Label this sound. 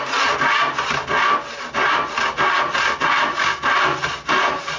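handsaw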